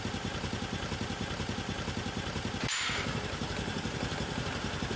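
Motor scooter engine idling with a steady pulsing beat, and a single sharp knock about three seconds in.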